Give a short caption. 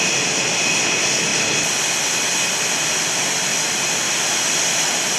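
Twin General Electric F404 jet engines of CF-18 Hornet fighters running on the ground.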